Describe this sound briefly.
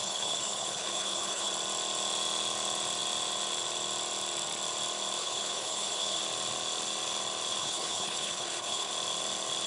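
Embroidery sewing machine running steadily, its needle stitching fast as the hooped cloth is guided by hand, the motor's pitch wavering slightly.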